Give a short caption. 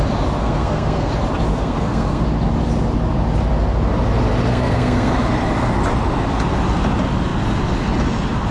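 Road traffic passing close by: car and lorry engines running.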